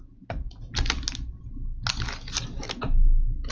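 Trading cards being picked up and handled on a table mat: irregular clusters of short clicks and scrapes.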